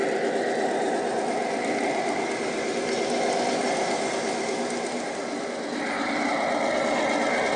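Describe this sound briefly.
Sound decoder in a gauge 1 model NMBS Nohab diesel locomotive playing a running diesel engine through the model's small speaker as the train passes; the sound is thin.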